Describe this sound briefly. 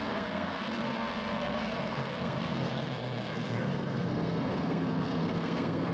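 A pack of hobby stock race cars running laps, their engines a loud continuous drone that swells and shifts in pitch as the field goes past.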